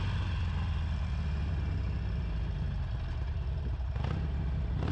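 Cruiser motorcycle engine running at low speed, a steady low rumble, with one short knock about four seconds in.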